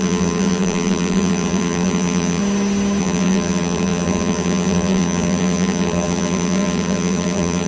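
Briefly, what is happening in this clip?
MultiCam 5000-series CNC router spindle running steadily, its 1/2-inch spiral O-flute bit milling 3/4-inch aluminum plate.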